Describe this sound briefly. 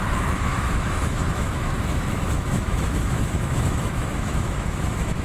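Steady road noise of a car driving along a highway, heard from inside the car: a low rumble of tyres and engine under a hiss of wind and traffic.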